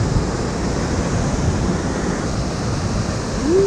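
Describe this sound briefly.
Steady rush of white water pouring down the stepped cascades of a mountain river, with some wind on the microphone.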